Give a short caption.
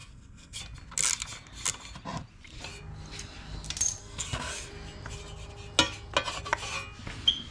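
Hand tools clinking and scraping against metal as bolts are worked loose on a Honda CRF50 mini dirt bike, in scattered short metallic clicks and knocks.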